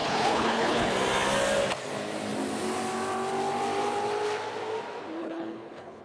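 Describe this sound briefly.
A stream of racing saloon cars braking into a chicane and accelerating out of it, their engines falling and rising in pitch as they pass one after another.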